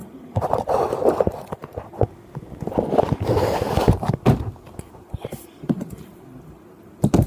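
Fingers poking and pressing sticky slime on a metal tabletop, giving irregular clicks and small pops, with a few sharper knocks and a cluster of them near the end.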